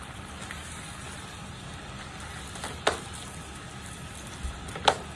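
Diced chicken sizzling in a frying pan with a steady hiss as it is stirred with a spatula, with two sharp clicks of the spatula against the pan, about two and a half and four and a half seconds in.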